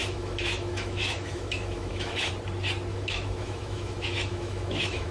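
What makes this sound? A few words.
vegetable peeler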